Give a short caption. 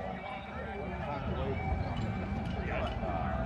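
Distant murmur of an outdoor crowd: several overlapping voices, none close.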